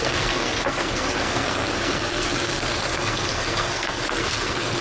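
Steaks sizzling steadily in a hot frying pan, with a few short sharp ticks on top.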